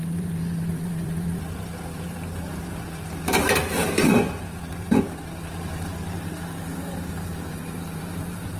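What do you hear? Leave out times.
A steady low hum.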